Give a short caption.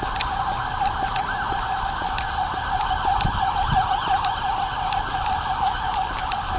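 Ambulance siren sounding continuously as a rapid, wavering wail, with a low rumble underneath.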